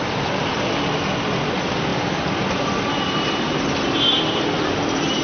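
Steady street traffic noise, an even wash of engines and tyres, with a few short high-pitched tones about halfway through.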